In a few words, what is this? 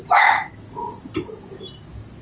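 dog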